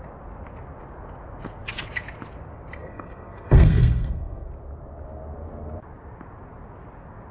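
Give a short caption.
Footsteps and shoe scuffs on a hard tennis court, many small clicks.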